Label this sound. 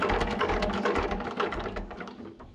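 tractor engine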